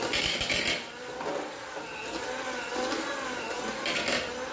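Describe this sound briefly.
Electric hand mixer running with its beaters in a pot of cooked chicken, shredding the meat. Its motor pitch wavers as the load changes.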